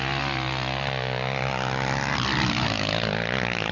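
Sport quad (ATV) engines running hard at high revs as the machines climb the dirt hill. The engine note is steady for the first couple of seconds, then shifts and wavers in pitch.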